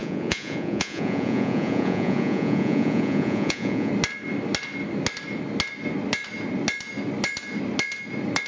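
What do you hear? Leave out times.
Hand hammer striking a red-hot steel bowie knife blade on an anvil.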